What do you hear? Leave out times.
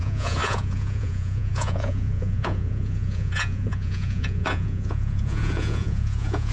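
Water being poured for camp coffee.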